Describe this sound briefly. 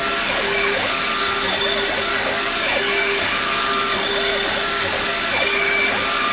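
Shapeoko HDM CNC router milling EVA foam: a steady spindle whine over the hiss of a dust-collection vacuum nozzle.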